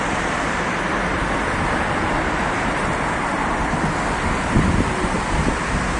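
Steady street traffic noise mixed with wind buffeting the phone's microphone.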